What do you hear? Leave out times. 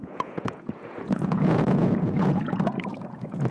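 Sea waves breaking and washing over a phone's microphone held at the water's surface.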